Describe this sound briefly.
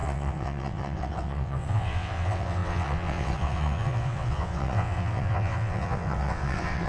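The Mirage volcano show erupting.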